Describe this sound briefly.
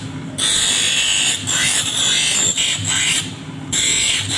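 A glass photochromic lens is being ground by hand on the spinning wheel of an optical hand edger, trimming it to size for the frame. The edger motor hums steadily throughout. A harsh, hissing grind sounds each time the lens is pressed to the wheel, broken many times by short gaps when it is lifted off.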